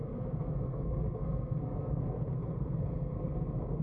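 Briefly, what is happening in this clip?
Steady wind noise rushing over the microphone of a camera mounted on a moving road bike.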